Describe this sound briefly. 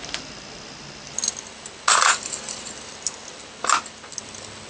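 Metal binder clips clicking and clattering as they are handled and set down on a workbench top, in several short bursts.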